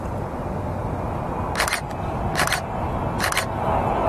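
Three quick camera-shutter clicks, a bit under a second apart, over the steady low rumble of a Qatar Airways Boeing 777-300ER on final approach, whose engine whine grows near the end.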